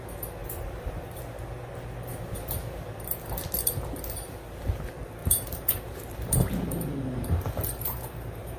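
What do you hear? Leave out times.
A dog digging and pawing at blankets and a quilt on a bed to make a nest: fabric rustling and scratching, with the metal tags on its collar jingling now and then.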